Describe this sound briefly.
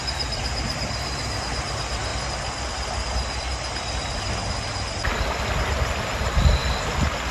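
Shallow creek trickling steadily over rocks.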